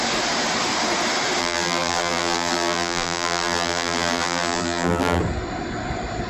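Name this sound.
hot air station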